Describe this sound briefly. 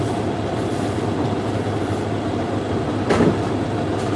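Steady rumbling noise with a low hum, with a few light knocks over it.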